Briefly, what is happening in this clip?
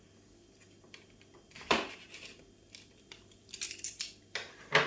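Scissors snipping through the plastic seal on a smartphone box, with the cut plastic tearing and rustling. It comes as a series of short, sharp snips and crackles.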